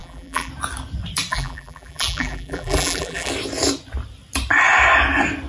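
Close-up crisp bites and wet chewing of firm unripe mango, with scattered mouth clicks. About four and a half seconds in there is one loud, breathy hiss of air lasting under a second.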